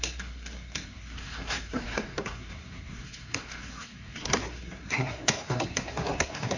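Light, irregular clicks and taps from a small flathead screwdriver and gloved hands working the main jet out of a small-engine carburetor, over a low steady hum.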